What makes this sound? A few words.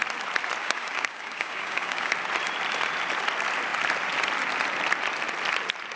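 audience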